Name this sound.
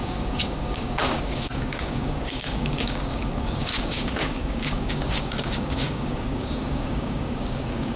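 desk clicks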